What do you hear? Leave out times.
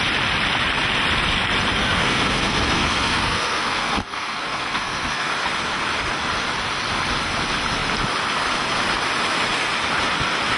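Hurricane wind and rain buffeting a moving vehicle, heard from inside: a steady, dense rushing noise with wind hitting the microphone.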